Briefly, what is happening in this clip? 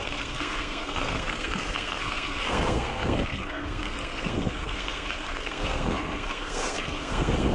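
Mountain bike riding noise: steady wind rush on the action camera's microphone and tyre rumble, with occasional knocks as the bike goes over bumps.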